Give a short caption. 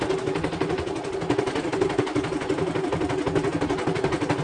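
CNY portable computerized embroidery machine stitching a design, with a fast, even needle clatter that runs without a break.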